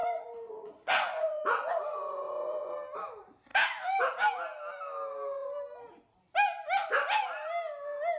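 Two dogs, a tan dingo-like dog and a small shaggy dog, howling together. There are three long wavering howls with short breaks between them.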